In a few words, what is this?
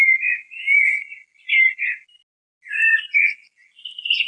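bird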